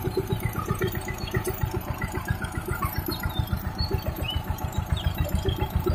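Power tiller's single-cylinder diesel engine running under way with a steady, rapid, even chugging beat.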